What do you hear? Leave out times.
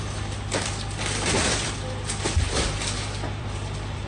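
A duvet in a plastic bag and bedding being handled: rustling with a few sharp knocks.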